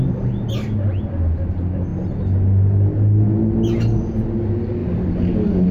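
Guinea pigs squeaking: short high squeaks and chirps a few times, over a steady low hum.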